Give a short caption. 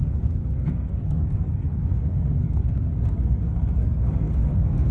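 Jet airliner cabin noise on arrival: a steady low rumble of engines and airflow.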